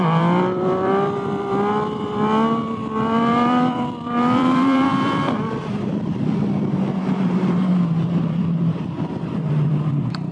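Yamaha naked motorcycle engine accelerating through the gears: the note climbs, dips briefly at each shift and climbs again. About five and a half seconds in it drops and settles into a steady cruise.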